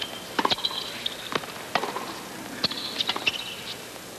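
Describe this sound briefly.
Tennis rally on a hard court: the ball struck back and forth by rackets, with sharp pops at irregular intervals, amid short high squeaks.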